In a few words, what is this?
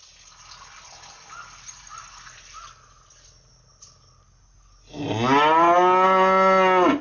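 cow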